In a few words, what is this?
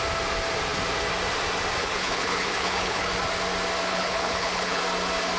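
girder transporter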